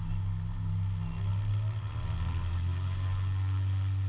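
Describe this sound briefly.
Light aircraft's piston engines and propellers running at low taxi power, engine speed rising and falling several times as the plane taxis and turns.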